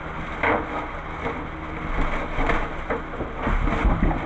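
Clear plastic packaging rustling and crinkling as bagged exercise-bike parts are handled, with several knocks and a dull thud about three and a half seconds in.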